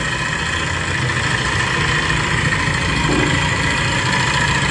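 Steady background hum and hiss, even throughout with no distinct rhythm or strikes, and one faint short sound about three seconds in.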